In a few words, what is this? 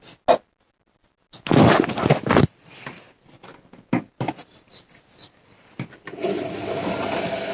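washing machine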